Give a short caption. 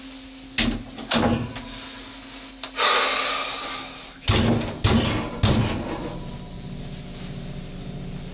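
Knocks and bangs on a wooden door.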